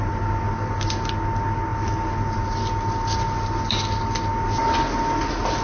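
A steady low hum and a faint steady high tone from the room, with light plastic clicks as a squeeze bottle of chocolate sauce is handled. One sharp plastic snap comes about three and a half seconds in as the bottle's flip-top cap is pressed shut.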